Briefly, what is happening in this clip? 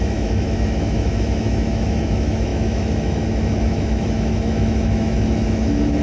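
Boat's diesel engine running steadily, a low rumble with a constant hum over it.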